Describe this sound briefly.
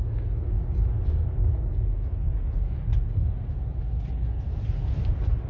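Steady low rumble of a car driving, heard from inside the cabin: engine and road noise, with a few faint clicks.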